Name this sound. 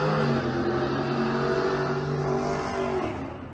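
car engine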